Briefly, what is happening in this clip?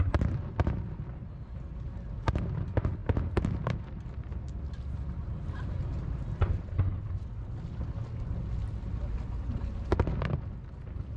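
Aerial fireworks bursting in quick, irregular succession: many sharp bangs, some close together, over a steady low rumble.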